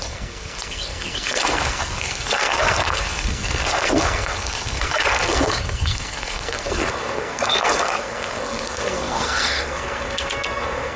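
Legs in rubber chest waders wading through shallow stream water: a string of irregular splashes and swishes, about five louder ones, followed by a few light clicks near the end.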